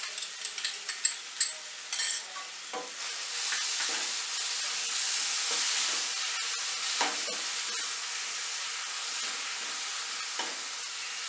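Tomato paste frying in hot oil and spice masala in a nonstick kadhai, stirred with a steel spoon. Light clicks and taps of the spoon come first. About three and a half seconds in, a loud sizzle rises as the paste fries, then slowly dies down, with the spoon scraping the pan now and then.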